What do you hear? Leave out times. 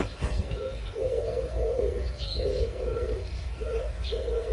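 A dove cooing faintly, a run of low coos in repeated phrases, with a few faint high chirps from small birds.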